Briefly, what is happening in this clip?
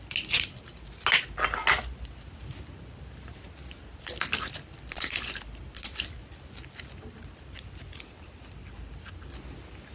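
Soft pink plastic slime container being squeezed and flexed by hand, crackling and clicking in irregular clusters as the slime is pressed out.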